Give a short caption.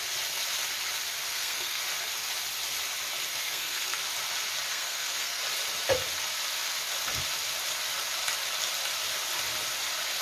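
Diced meat and vegetables (potato, carrot, onion, zucchini) sizzling steadily in a wok as they are stir-fried together, with a few sharp knocks of the spatula against the pan.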